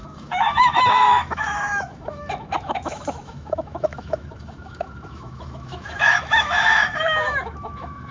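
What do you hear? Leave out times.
Gamefowl roosters crowing over and over, with clucking between the calls.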